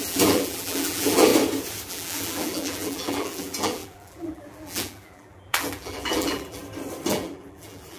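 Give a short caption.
Lumps of charcoal tipped out of a plastic bag onto a metal stove grill: irregular clattering and knocking of charcoal on metal and on other lumps, with the bag rustling.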